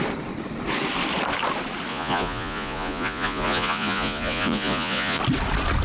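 Footsteps of a hiker splashing through a shallow creek over wet rock, with irregular knocks and splashes over a steady trickle of water.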